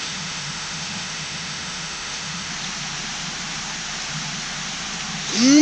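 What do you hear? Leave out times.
Steady faint background hiss for most of it.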